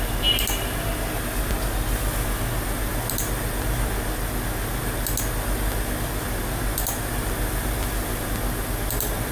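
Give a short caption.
Computer mouse clicking.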